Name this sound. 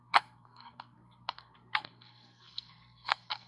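slime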